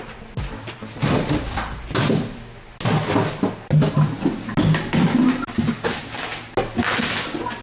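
Laminated particleboard cabinet parts being handled: a drawer slid out and panels moved and set down, giving a quick run of wooden knocks, bumps and short scrapes.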